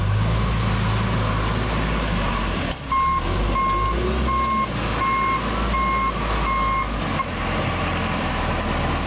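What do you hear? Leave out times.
A 2001 John Deere 410G backhoe loader's four-cylinder turbocharged diesel engine running steadily as the machine works.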